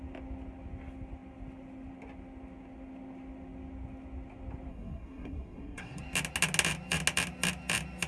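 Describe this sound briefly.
Wire-feed (MIG) welder laying a weld on steel tubing.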